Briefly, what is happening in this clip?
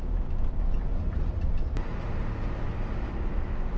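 Steady engine and road rumble inside a moving intercity bus cruising along a highway.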